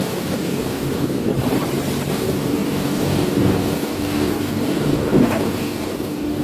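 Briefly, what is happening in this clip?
Motorboat engine running steadily under the rush of wind and spray along the hull, as the boat drives through waves. About five sharp slams break through as the hull hits waves.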